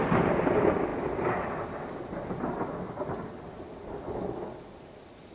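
Thunderclap that starts suddenly and sharply, then rolls on in several rumbling swells that fade over about five seconds. Soft hail is falling throughout, leaving a steady hiss once the thunder dies away.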